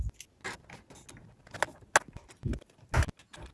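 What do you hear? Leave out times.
Scattered small clicks and taps of metal screws and 3D-printed parts being handled and fitted during assembly.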